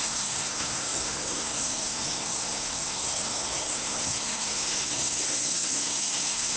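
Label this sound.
faucet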